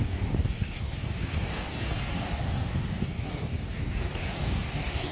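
Small sea waves breaking and washing up a pebble beach, with wind buffeting the microphone.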